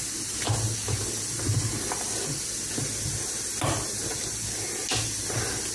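Soft, sticky sweet bonda batter being beaten by hand in a steel bowl: soft wet slaps and squelches over a steady hiss, with a few sharp clicks.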